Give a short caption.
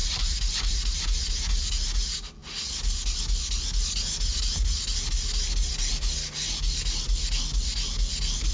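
Steel kitchen knife blade scraped back and forth on a coarse whetstone: the back of the blade is being ground to reshape a chipped edge.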